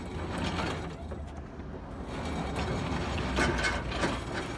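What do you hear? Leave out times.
Cut-off section of a VW Beetle's steel floor pan being dragged and scraped across a concrete driveway.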